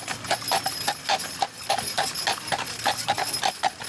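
Hooves of a pair of harnessed draft horses on a paved road: a quick, uneven clip-clop of sharp strikes, several a second.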